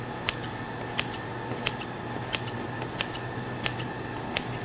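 Kitchen scissors snipping repeatedly through soft, filled bread dough: about seven short, faint snips, one roughly every two-thirds of a second, as a rolled dough log is cut almost through in a row of evenly spaced cuts.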